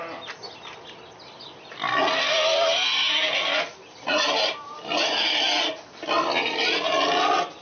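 A boar giving four loud, harsh calls, each about a second long, starting about two seconds in: a hungry pig calling for its food.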